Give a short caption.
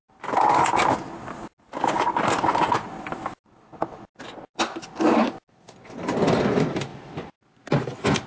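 Kitchen and fridge restocking handling sounds: a quick, irregular series of sharp clicks and knocks from plastic food containers and lids being handled and set down on the counter and fridge shelves, with short rustling stretches between them.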